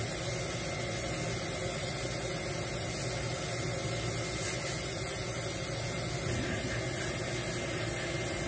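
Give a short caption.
Sandblasting cabinet blast gun hissing steadily as abrasive grit strips a jackhammer part.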